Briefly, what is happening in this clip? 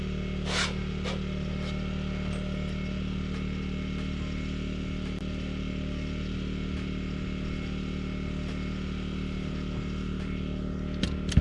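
A steady machine drone runs throughout from the equipment powering a pneumatic framing nailer.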